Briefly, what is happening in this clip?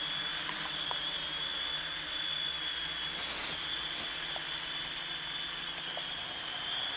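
WOV Y6 hexacopter's electric motors and propellers running in flight: a steady high whine that wavers slightly in pitch over a hiss.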